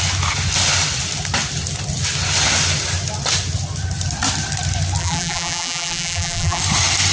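Dry leaf litter crackling as a small fire burns in a leaf pile, with a few sharp pops and swelling rustling crunches of dry leaves underfoot, over a steady low hum.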